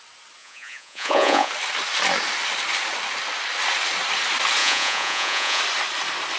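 A lion gives a sudden loud snarl about a second in, then heavy splashing and churning water as it lunges and leaps out of the river away from a crocodile guarding a hippo carcass.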